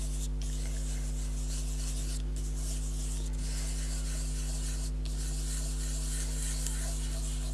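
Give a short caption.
Continual dry rubbing and wiping across a paper card surface, done to wipe a layer of glaze back off the colour. A steady low hum runs underneath.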